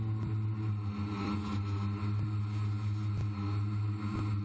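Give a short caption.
Quadcopter's electric motors and propellers buzzing steadily, heard close up from the camera mounted on the craft.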